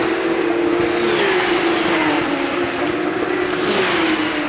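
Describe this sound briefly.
Porsche 911 GT3 Cup (992) race cars with 4.0-litre flat-six engines passing one after another. Three passes, each a rising rush that falls away. The engine note drops in steps as they brake and downshift for the corner.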